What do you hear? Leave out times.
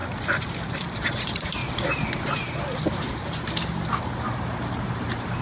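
Two small dogs play-fighting and chasing on a dry lawn with fallen leaves.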